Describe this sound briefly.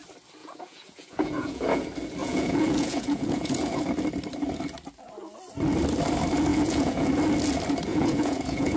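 Water running and splashing over a steady low hum.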